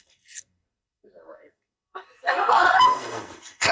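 Indistinct talking with laughter, faint at first, then a loud burst of voices from about two and a half seconds in.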